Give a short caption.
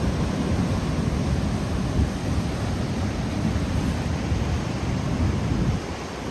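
Steady rushing, rumbling noise of wind and surf at the seaside, heavy in the low end, with wind buffeting the microphone.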